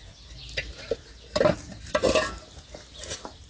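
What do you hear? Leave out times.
A metal serving tray and drinking glasses knocking and clinking on concrete.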